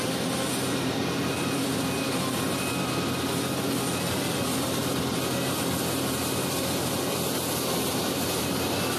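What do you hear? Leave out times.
Liebherr R 984C hydraulic excavator's diesel engine running steadily under load through its dig-and-dump cycle, with a few knocks and clatters of rock and soil dropping into a steel dump-truck body.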